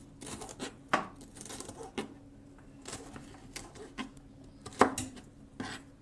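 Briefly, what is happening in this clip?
Kitchen knife slicing a green bell pepper into strips on a plastic cutting board.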